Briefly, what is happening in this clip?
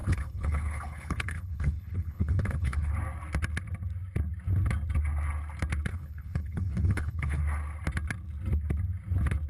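A Sykes single scull under way with oars, heard from a GoPro mounted on the rigger: a heavy, steady low rumble of water and wind on the camera, with frequent clicks and knocks from the oars and rigging.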